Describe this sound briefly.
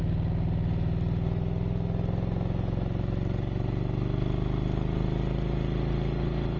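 1998 Harley-Davidson Road Glide's V-twin engine running under way, heard from the bike mount.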